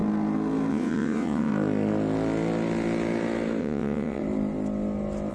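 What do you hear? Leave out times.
An engine running steadily.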